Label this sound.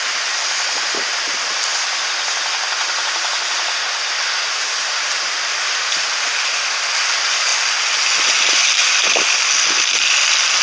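wind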